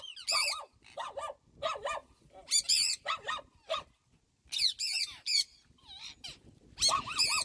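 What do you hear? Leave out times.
Pet parrots squawking in an aviary.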